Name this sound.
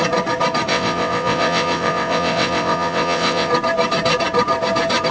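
machine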